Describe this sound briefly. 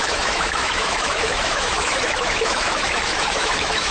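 Steady sound of running water, an even rush with fine trickling.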